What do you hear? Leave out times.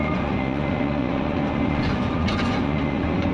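Cabin sound of a Scania N230UD Omnidekka double-decker bus under way: the steady drone of its five-cylinder diesel engine.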